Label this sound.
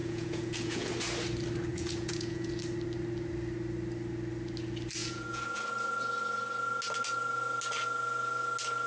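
metal sockets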